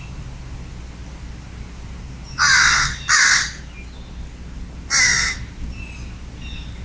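American crow cawing three times, harsh and loud: two caws close together about two and a half seconds in, and a third about two seconds later. Faint songbird chirps sound behind them.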